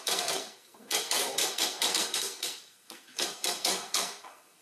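Runs of quick, sharp clicks from the head of a Newgy Robo-Pong 1040 table-tennis robot being turned and adjusted by hand. There are a few clicks at the start, a run of about nine a second in, and another five or so near the end.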